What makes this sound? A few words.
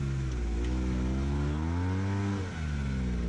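UTV engine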